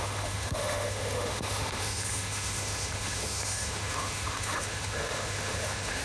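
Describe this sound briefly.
MST radio-controlled scale crawler climbing wet rock: its small electric motor and gears whine in short spurts, and the tyres and chassis scrabble and knock against the stone. A steady low hum runs underneath.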